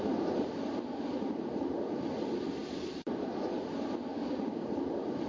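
Formation of military jets passing overhead: a loud, steady rushing roar that drops out for an instant about three seconds in.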